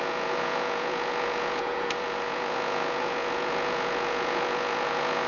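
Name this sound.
welding arc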